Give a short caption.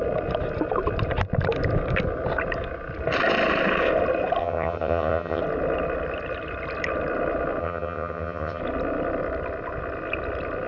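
Sportfishing boat's engine running steadily, with water washing along the hull.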